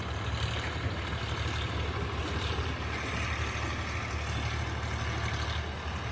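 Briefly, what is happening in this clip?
Diesel farm tractor engine running steadily while pulling a trolley loaded with soil.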